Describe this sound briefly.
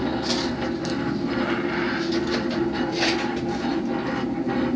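Cable car cabin running along its ropeway cable: a steady mechanical hum with a constant light rattle and clicking.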